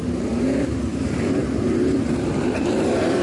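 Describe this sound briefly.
A field of winged dirt sprint cars racing around the oval, several V8 engines at once rising and falling in pitch as the drivers get on and off the throttle through the turns, swelling louder each time cars pass close.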